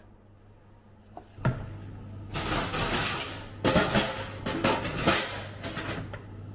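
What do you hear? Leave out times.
Metal pans, trays and utensils being handled and set down in a commercial kitchen.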